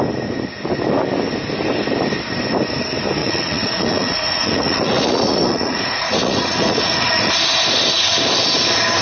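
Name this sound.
train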